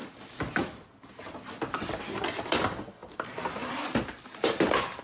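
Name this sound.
suitcase zipper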